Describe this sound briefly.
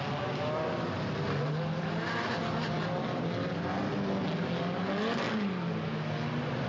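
Many big-car banger racers' engines revving at once, their pitches rising and falling over each other.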